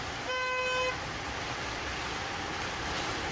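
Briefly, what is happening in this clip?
Vehicle horn honking.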